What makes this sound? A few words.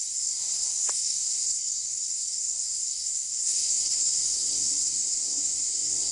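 cicada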